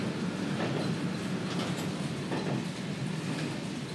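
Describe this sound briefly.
Cabin noise of a KiHa 200 diesel railcar under way: a steady low drone of engine and running gear, with irregular sharp clicks, some in quick pairs, as the wheels pass over rail joints.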